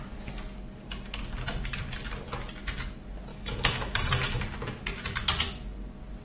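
Typing on a computer keyboard: runs of quick keystrokes with short pauses between them, and a louder key press about five seconds in.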